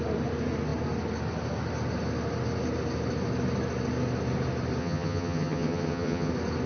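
A bus's diesel engine idling steadily.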